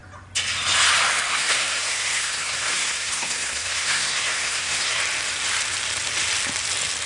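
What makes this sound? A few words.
frying egg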